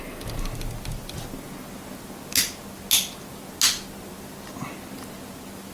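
Small side cutters snipping through the thin steel jacket of a 9-volt alkaline battery: three sharp snaps a little over half a second apart, with faint ticks of metal between.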